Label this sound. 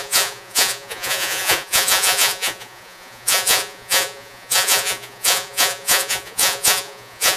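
typewriter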